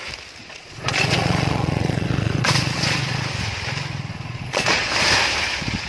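A long curved blade on a wooden pole chopping into brush and branches: three sharp chops, about one, two and a half and four and a half seconds in, each followed by leaves and twigs rustling. A low engine hum runs underneath from about half a second in until past the middle.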